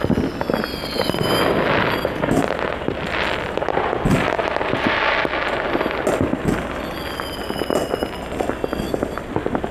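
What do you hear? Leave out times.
Distant fireworks going off all through, in an irregular string of bangs, pops and crackles. Several high whistles fall in pitch along the way.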